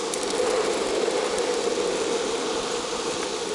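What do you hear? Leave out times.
Longboard wheels rolling steadily over pavement at speed: a continuous rumble with a steady hum.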